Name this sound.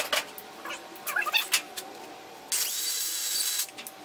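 welder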